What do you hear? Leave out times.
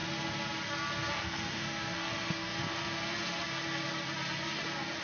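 DJI Mini 2 quadcopter flying.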